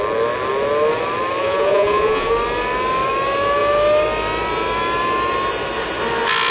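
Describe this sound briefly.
Miniscribe 3425 5.25-inch MFM hard drive powering up.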